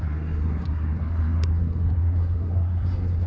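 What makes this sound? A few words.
car engine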